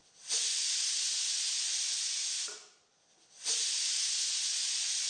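Stainless steel pressure cooker whistling: the weight on the vent lifts and steam escapes in two loud hissing blasts of about two seconds each, about a second apart, a sign that the cooker is up to pressure.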